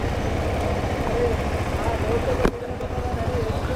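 KTM 390 Adventure's single-cylinder engine running at low revs, a steady low pulsing thrum, with one sharp click near the middle.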